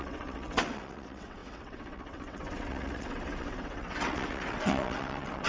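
Tractor diesel engine running steadily with a low, even chug. A sharp metallic knock comes about half a second in, and louder noisy bursts come near the end.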